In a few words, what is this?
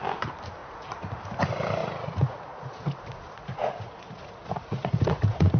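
horse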